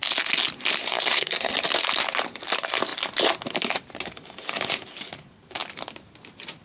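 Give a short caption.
Foil wrapper of a hockey trading-card pack crinkling as the pack is torn open and crumpled in the hands.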